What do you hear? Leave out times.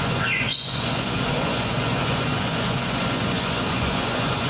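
Dance piece's soundtrack.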